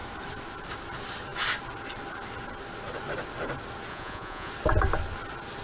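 Pencil scratching on paper in a few short strokes as straight lines are drawn, over a steady background hiss and hum. A louder thump about four and a half seconds in.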